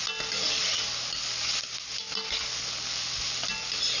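Diced onion, carrot and garlic sizzling in olive oil in an enamelled Dutch oven while being stirred with a metal spoon, which clacks against the pot several times. Garlic sautéing in the vegetables until fragrant.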